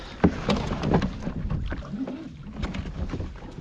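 Kayak paddle strokes splashing in shallow water, with several sharp knocks among them and wind on the microphone.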